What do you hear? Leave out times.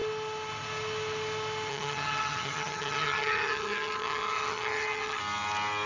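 Woodworking shaper (spindle moulder) running with a steady whine.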